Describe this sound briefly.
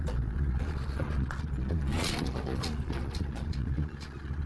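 Engine of a large farm machine running steadily as it is driven slowly through a gateway. A run of sharp knocks and clatters breaks over it.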